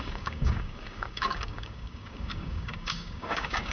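A scoped bolt-action rifle and its sling being handled: a series of small, irregular clicks and knocks, with one sharper click about three seconds in.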